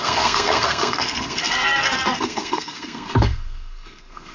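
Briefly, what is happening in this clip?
Grain scattered into a hollowed-log wooden trough, pattering and rattling on the wood.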